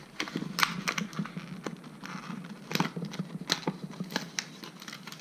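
Stiff plastic blister packaging crinkling and clicking as a Quad Lock universal phone adaptor is pried out of it by hand: a string of irregular sharp clicks and crackles.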